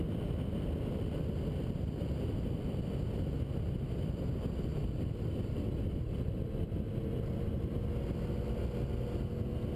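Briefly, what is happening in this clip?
A sport motorcycle at road speed, heard from a camera mounted low by the front wheel: a steady rush of wind and tyre noise over the mic, with the engine underneath.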